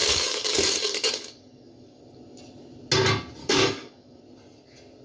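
Dried popcorn kernels poured into a metal pan, a dense rattle of hard kernels on metal that stops about one and a half seconds in. A little later come two short clatters, a little over half a second apart.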